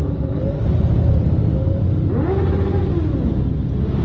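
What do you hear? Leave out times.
Several motorcycles riding off one after another, their engines rumbling.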